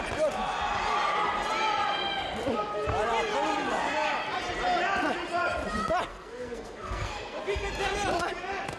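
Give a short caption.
Kickboxing bout in a large hall: voices of coaches and spectators shouting over one another.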